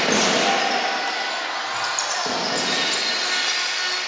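A basketball being dribbled and bounced on a hardwood court, heard faintly over the murmur of a crowd in a sports hall.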